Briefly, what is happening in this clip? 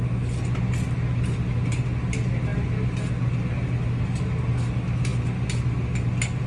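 A loud, steady low machine hum in a shawarma kitchen, with frequent sharp clicks and taps of a knife, tongs and flatbread against a steel tray around a vertical shawarma spit.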